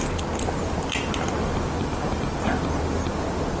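Case back opener tool gripping and turning a watch's screw-on back cover tight: faint rubbing and handling with a few small clicks, the sharpest about a second in.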